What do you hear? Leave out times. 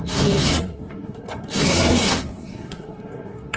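Cordless drill driving self-tapping screws into the sheet-metal body of a school bus, in short bursts.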